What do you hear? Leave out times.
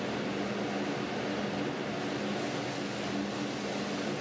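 Steak sizzling steadily on a hot grill over a constant low hum.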